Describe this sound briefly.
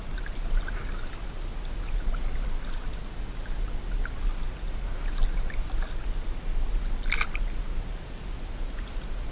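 River water lapping and splashing around a camera held at the surface during a swim, with a low steady rumble and scattered small splashes.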